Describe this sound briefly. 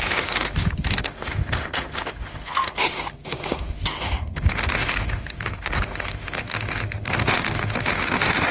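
Thin plastic MRE beverage bag crinkling as it is handled and closed at the top.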